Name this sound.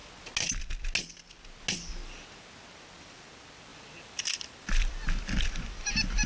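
goose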